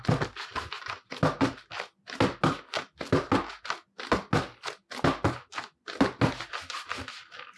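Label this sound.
goalkeeper gloves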